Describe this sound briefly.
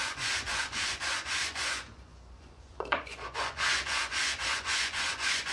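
Wooden clamp arm rubbed back and forth by hand on sandpaper mounted to a flat MDF board, truing its edges square.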